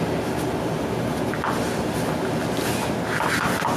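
Handling noise of a fleece strip being knotted onto a plastic suction-cup bath mat: a single light click about one and a half seconds in, then a quick run of clicks and taps near the end as the plastic mat is picked up.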